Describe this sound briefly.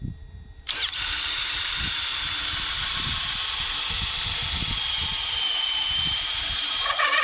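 Power drill boring into timber. It runs in several short bursts.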